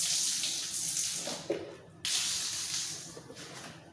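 Water running hard from a tap in two gushes: about two seconds, a sudden cut-off, then about a second and a half more that fades away.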